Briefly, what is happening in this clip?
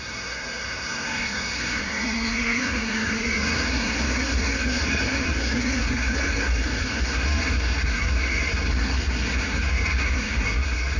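Arctic Cat 440 snowmobile's two-stroke engine running under way.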